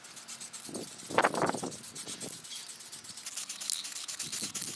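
Aerosol can of matte black spray paint being handled and sprayed over the 3D-printed plastic parts: a few short bursts of hiss and rattle in the first half.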